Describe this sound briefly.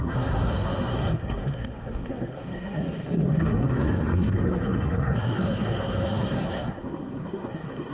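A scuba diver breathing through a regulator underwater: short hissing inhalations alternating with longer gurgling bursts of exhaled bubbles.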